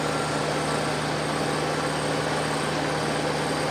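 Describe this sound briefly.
Steady, unchanging mechanical drone of a running engine or motor.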